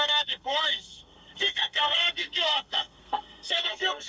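Speech only: a man's voice talking in bursts, with two short pauses.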